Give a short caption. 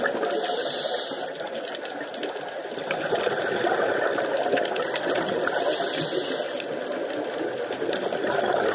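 Scuba diver breathing through a regulator underwater, heard on the camera's microphone.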